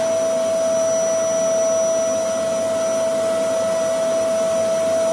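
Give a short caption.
LG canister vacuum cleaner running steadily with a constant high whine over its rushing airflow while its floor brush is pushed over a tiled floor.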